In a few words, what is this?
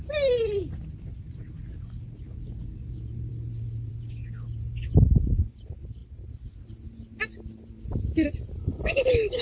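animal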